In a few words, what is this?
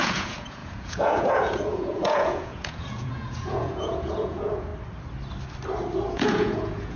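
catcher's mitt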